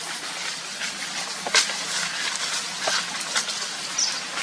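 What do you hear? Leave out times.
Dry fallen leaves crackling and rustling as macaques move about on the leaf litter.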